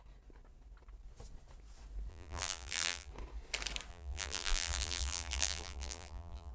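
Foil snack wrapper crinkling as it is handled, in short crisp rustles from about two and a half seconds in.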